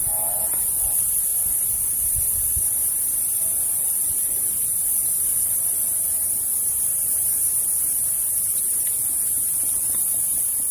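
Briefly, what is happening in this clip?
A steady, shrill, high-pitched drone from a chorus of insects.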